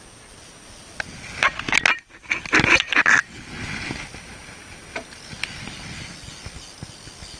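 Close knocks and rattles about one and a half seconds in, then a second of rough scraping, as a landing net is picked up and its handle knocks and scrapes against the aluminum boat.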